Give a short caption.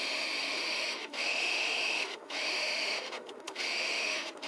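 Pfaff electric sewing machine running in several short stretches with brief pauses between, as it top-stitches around the edge of a layered cloth pad.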